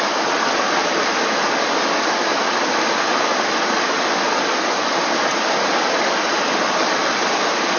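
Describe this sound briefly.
Shallow mountain stream running over rocks in small riffles: a steady, even rush and burble of water that does not change.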